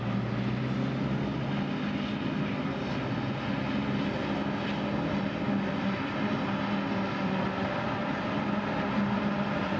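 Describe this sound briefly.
Claas Jaguar 890 self-propelled forage harvester running steadily while chopping grass and blowing it through its spout into a trailer, with the hauling tractor's engine running alongside.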